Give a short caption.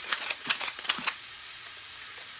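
Beef roast sizzling steadily as it sears in an Instant Pot.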